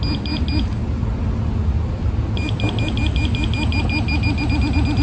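Handheld metal-detector pinpointer beeping: three short beeps, then, about two seconds in, a fast run of beeps at around six a second that quickens near the end. The rapid beeping signals a metal target, gold inside a chunk of conglomerate rock.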